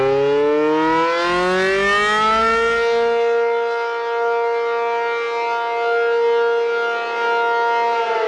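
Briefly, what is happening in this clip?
ACA P-50 rotating electromechanical siren sounding the full attack (wail) signal, very loud.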